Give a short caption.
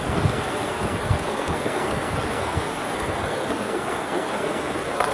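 Shallow stream rippling over rocks, a steady rushing of water, with a few faint knocks.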